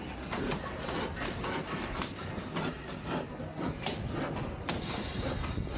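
Construction-site clatter: irregular knocks and clanks, several a second, over a steady low rumble.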